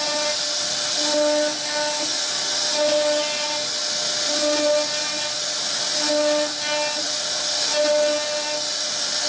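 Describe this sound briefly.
CNC wood router carving a decorative pattern into a wooden panel: a steady high cutting hiss from the spindle.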